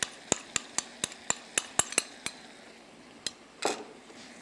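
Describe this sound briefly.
A spoon tapping and scraping against a small glass bowl.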